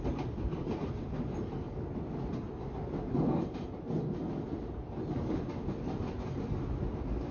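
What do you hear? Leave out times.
R142A subway car running on the express track, heard from inside the car: a steady rumble of wheels on rail, with repeated clicks as the wheels pass over rail joints.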